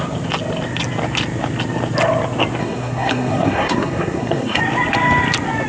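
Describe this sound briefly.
Close mouth sounds of someone eating rice and fish by hand, wet chewing and smacking clicks throughout. Chickens in the background.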